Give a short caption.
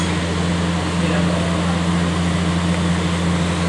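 Steady machine hum with a low drone and an even airy hiss, unchanging throughout.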